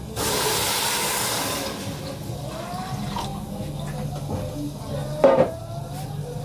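Water rushing and splashing, loudest for about a second and a half shortly after the start, as water is poured into a cooking pot on a gas stove.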